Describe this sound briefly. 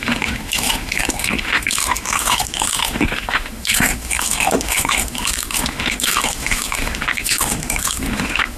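Close-miked chewing and biting of chewy Korean rice cakes (tteok), with a dense run of small, irregular mouth clicks.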